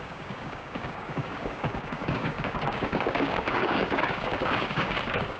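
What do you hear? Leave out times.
Horses splashing through a shallow rocky creek.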